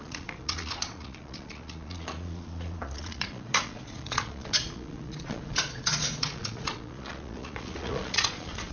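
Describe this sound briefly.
Small metal hand tools clinking: sockets rattled in a socket set and a socket wrench working a nut on a motorcycle engine.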